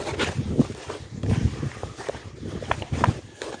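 Footsteps on dry, dormant grass turf: a run of soft, irregular steps with a few light clicks.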